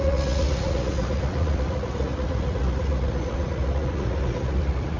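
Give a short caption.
Street vehicle noise.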